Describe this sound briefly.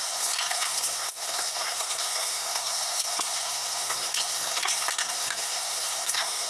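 Radial arm saw motor running with a steady whine.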